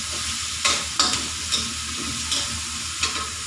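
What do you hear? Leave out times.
Garlic, onion and tomato sizzling in oil in a steel wok, with shrimp in the pan later on, while a metal spatula stirs and scrapes, clicking against the pan many times.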